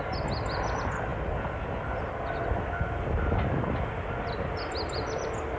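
A small bird gives a quick run of high chirps twice, about a second in and again around five seconds in, over a steady low rumble.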